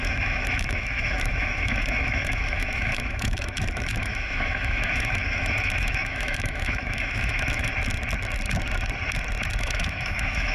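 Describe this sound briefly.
Dog sled running over packed snow: the runners hiss and scrape steadily, the sled knocks and rattles over bumps, and wind rumbles low on the microphone.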